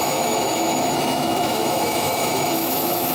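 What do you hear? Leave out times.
Bandsaw running steadily with its blade cutting through a thick walnut board.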